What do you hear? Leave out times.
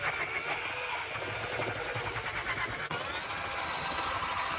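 Cordless drill with a half-inch twist bit boring through a fiberglass roof, in several runs that stop and restart, its whine rising and falling in pitch with the trigger speed. These are the corner holes for a roof-vent cutout.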